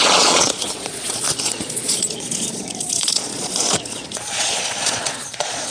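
Canvas car side awning being handled: a loud ripping sound about half a second long just after the start, like a strap being pulled free, then scattered rustles of fabric and a few light clicks.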